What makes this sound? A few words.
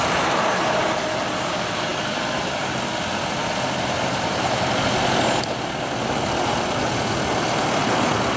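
tractor engine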